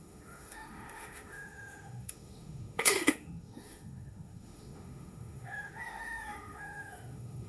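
A rooster crows faintly twice. About two and a half seconds in comes a short, sharp metallic clank, the loudest sound here, as the lid is set on an aluminium cooking pot.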